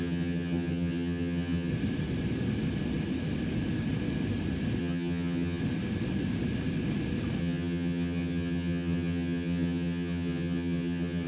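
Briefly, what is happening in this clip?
Jet airliner cabin noise during the climb after takeoff: a steady, even roar of engines and airflow, with a faint steady whine above it.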